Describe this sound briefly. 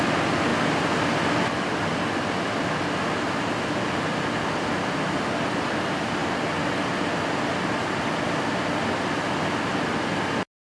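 Steady rushing of air in a paint spray booth while a toy horse is spray-painted.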